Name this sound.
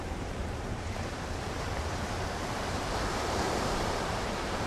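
surf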